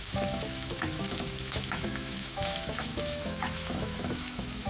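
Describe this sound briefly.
Garlic scapes and dried shrimp stir-frying in a nonstick wok, with a wooden spatula stirring and a few sharp knocks against the pan.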